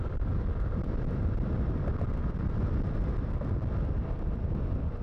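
Wind rumbling on the microphone over a Honda motorcycle's engine running steadily at a cruise of about 78 km/h. The sound is loud and even, with no change.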